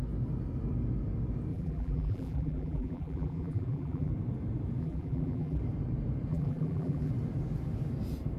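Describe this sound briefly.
Steady low road and engine rumble inside the cabin of a moving Honda Element, with a few faint clicks scattered through.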